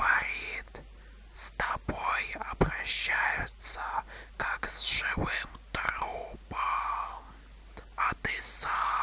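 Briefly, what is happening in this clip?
A voice whispering continuously in short phrases, with many sharp, hissing consonants.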